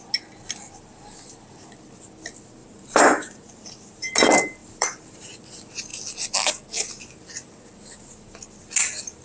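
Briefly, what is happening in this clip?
Metal accessories being fitted by hand onto a CO2 (MIG) welding torch: scattered clicks and clinks of small hard parts.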